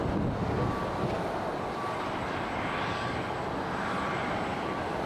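Airport ambience: a steady rush of distant jet aircraft engines across the airfield, with faint short beeps recurring about once a second.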